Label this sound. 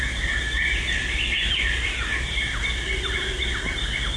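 birds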